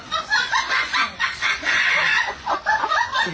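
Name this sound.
voice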